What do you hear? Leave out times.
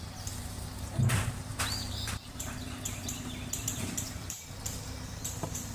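Cooking in a stainless steel pan: a spatula clinks and scrapes against the metal as a curry is stirred and sizzles.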